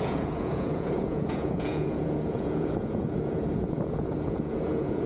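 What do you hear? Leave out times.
Trane 25-ton rooftop package air-conditioning unit running: a loud, even machine drone with a steady low hum from its condenser fan motors and compressors.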